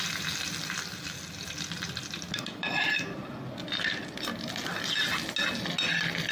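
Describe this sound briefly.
Whole spices, garlic and dried red chillies sizzling in hot oil in a small frying pan as a tadka.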